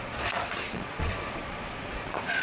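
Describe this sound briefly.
Crinkly plastic produce bag being handled and opened around eggplants, in rustling spells, with several separate knocks and clacks on a wooden counter and cutting board.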